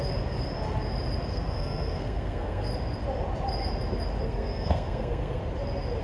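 Wheels of a steam-hauled passenger train (GWR Castle class 7029 Clun Castle and its coaches) squealing on curved pointwork in high, on-and-off tones over a low rumble from the rails. A single sharp knock comes about four and a half seconds in.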